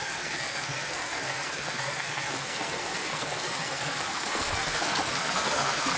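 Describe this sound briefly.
Spring water running and trickling over mossy rocks, a steady rushing splash.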